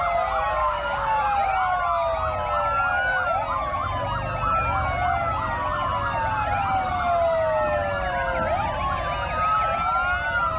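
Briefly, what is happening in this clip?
Many police motorcycle sirens wailing at once, their rising and falling sweeps overlapping without a break.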